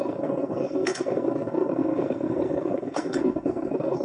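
Drip coffee maker brewing with a steady sound, broken by a couple of sharp clicks, one about a second in and one past three seconds.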